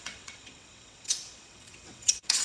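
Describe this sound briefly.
Irregular small metal clicks and clinks from Holley carburetor throttle linkage and fittings being handled and fitted by hand.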